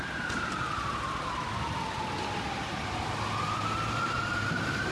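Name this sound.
siren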